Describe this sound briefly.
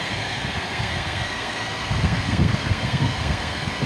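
Hyundai Santa Fe's engine idling steadily, running on a newly fitted battery.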